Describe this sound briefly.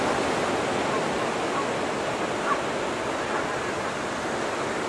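Ocean surf breaking and washing onto the beach: a steady rush of water that swells and eases slowly.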